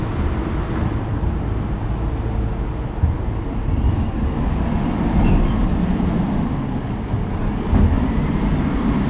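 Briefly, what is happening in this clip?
Steady city-street rumble of a rail vehicle running close by, its wheels on the rails, over traffic noise, with a single sharp knock late on.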